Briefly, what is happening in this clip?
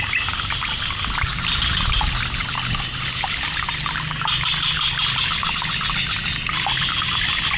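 Water trickling and flowing over a small drop in a rain-swollen ditch, with several runs of rapid, evenly pulsed chirping calls and a steady high-pitched drone.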